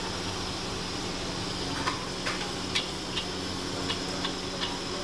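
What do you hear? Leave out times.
Egg batter deep-frying in a wok of hot oil, a dense crackling sizzle.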